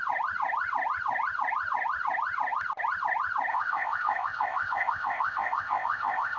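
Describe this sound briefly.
Australian police car siren on its yelp setting: a rapid up-and-down sweep in pitch, repeating steadily without a break.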